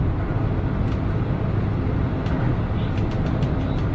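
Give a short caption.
Keihan 8000 series electric train running along the line: a steady rumble of wheels on rail with a low hum, faint tones that come and go, and scattered light clicks.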